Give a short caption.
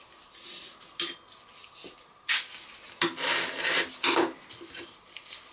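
Small metallic clicks and scrapes as an antique cast-iron potato chip cutter is taken apart with a screwdriver.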